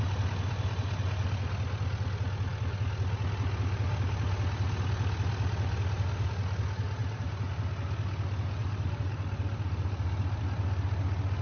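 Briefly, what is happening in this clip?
Duramax 6.6-litre turbo-diesel V8 of a 2020 GMC Sierra 2500HD idling steadily, heard up close in the open engine bay.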